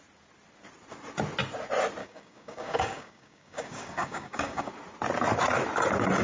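Handling and unpacking noises: irregular rustling and rubbing with light knocks. They start after about a second of quiet and grow denser and louder from about four and a half seconds in.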